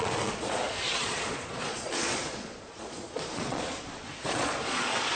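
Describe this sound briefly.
Large sheets of thick cardboard from flattened furniture boxes being handled and stood against a wall.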